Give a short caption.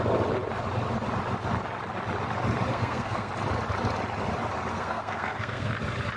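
Steady rush of wind and road noise from travelling at speed on a paved road, with a low, even engine drone underneath.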